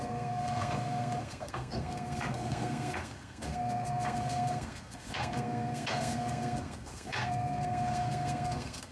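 Yorkshire terrier sniffing and snuffling hard into a pile of shepherd's purse, in repeated bouts of about a second and a half with a thin steady whistle through each. A few sharp clicks come in the second half.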